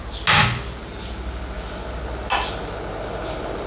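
Power rocker switch of a homemade high-power amplifier clicking on about half a second in, with a low thump as the amplifier powers up, then a second sharp click about two seconds later. A low steady hum runs underneath.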